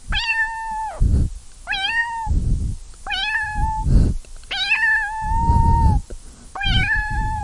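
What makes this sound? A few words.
cat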